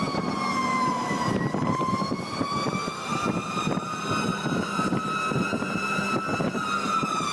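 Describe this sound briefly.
Fire truck siren wailing, heard from inside the cab of a Pierce Arrow XT aerial ladder truck.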